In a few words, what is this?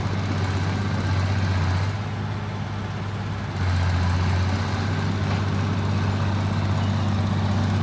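bulldozer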